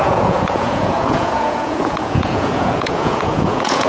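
Farm tractor engine running as the tractor passes close by, with scattered sharp clicks and one louder crack near the end.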